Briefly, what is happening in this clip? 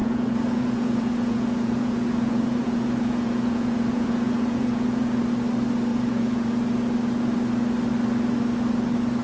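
A steady electrical hum with an even hiss underneath, unchanging throughout.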